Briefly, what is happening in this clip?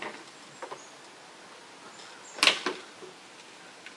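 A plastic baby walker with a toy tray, knocking and clicking as it is handled and moved.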